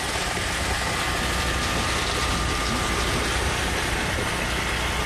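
Concrete mixer truck running steadily with a faint steady whine while it discharges wet concrete down its steel chute.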